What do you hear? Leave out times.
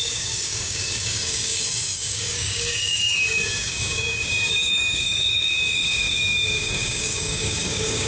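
Double-stack intermodal freight train rolling past, its wheels squealing over a steady rumble.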